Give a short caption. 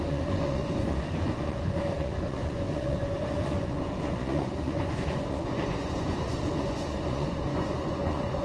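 Trensurb electric commuter train running steadily, heard from inside the carriage: a continuous rumble of wheels on the rails.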